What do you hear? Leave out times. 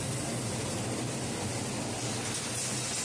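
Automatic card-to-card laminating machine running steadily: a continuous mechanical rumble and hiss.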